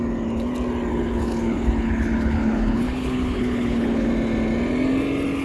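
A motor running steadily at a nearly constant pitch, stepping up slightly twice, then cut off abruptly.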